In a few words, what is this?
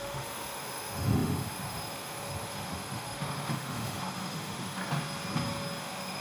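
vacuum cleaner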